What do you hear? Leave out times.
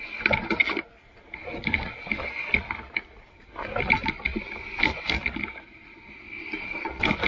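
Electric fat bike ridden over rough ground: a steady high motor whine that cuts out a few times, under repeated knocks and rattles from the bike over bumps.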